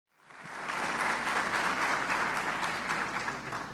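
Audience applauding, fading in about half a second in and easing off slightly toward the end.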